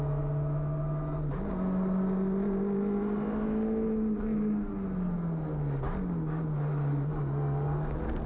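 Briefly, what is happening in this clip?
Citroën Saxo VTS S1600 maxi rally car's four-cylinder engine heard from inside the cabin, its note rising under acceleration and dropping as the driver lifts off and changes gear through tight bends.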